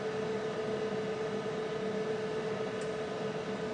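Cooling fan of an OUPES 1200 W LiFePO4 portable power station running: a steady whir with a constant hum-like tone, like a loud computer fan but not loud.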